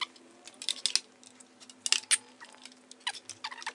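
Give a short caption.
Coffee being sipped from small tasting cups, with irregular light clicks and taps of cups and glassware on a table.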